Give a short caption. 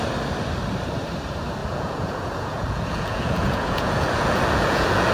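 Ocean surf breaking on the beach, mixed with wind buffeting the microphone.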